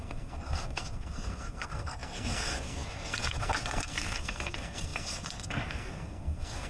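A person breathing heavily close by, with small scrapes and clicks from gloved hands working at a car's rear differential, over a low steady hum.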